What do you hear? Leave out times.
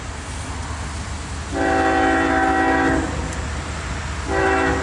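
Diesel locomotive horn on an approaching CSX freight train sounding four blasts.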